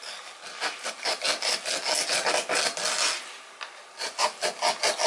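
Kitchen knife sawing slits through a whole croaker's scaled skin on a wooden cutting board: quick rasping strokes, about four or five a second, with a short pause about four seconds in.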